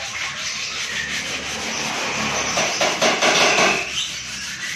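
Hand sanding of body filler on a car's rear bumper: sandpaper on a block rubbed back and forth over the filled surface, the strokes quicker and louder from about three seconds in.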